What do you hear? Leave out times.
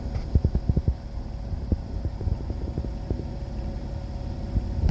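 Miele Novotronic W971 washing machine on a fast spin, about 1400 rpm, with a slightly unbalanced load: a steady motor and drum hum with a low rumble, and many irregular knocks as the drum shakes on its dampers.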